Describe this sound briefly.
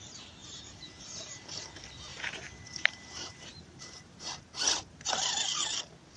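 Small electric RC rock crawler's motor and gearbox whirring with a ratcheting sound as it crawls over dry grass and twigs.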